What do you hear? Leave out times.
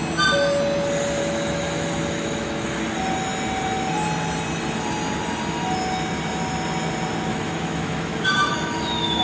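KRD MCW 302 diesel railcar with its Cummins NT855-5R engine running at the platform.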